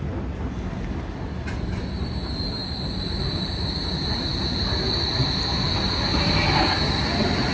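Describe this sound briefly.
Hamburg U-Bahn DT5 trains accelerating past.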